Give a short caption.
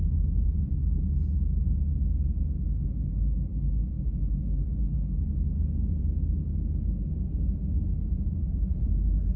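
Steady low road rumble of a car driving on a concrete highway, heard from inside the cabin: tyre and engine noise.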